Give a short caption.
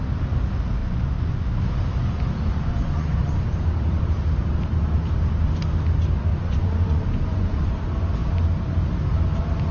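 Steady rumble of road traffic, with engines humming.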